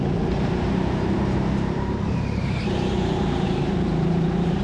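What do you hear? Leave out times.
Racing kart engine running hard at high revs on board. Its pitch dips and climbs back several times as the throttle is lifted and reapplied.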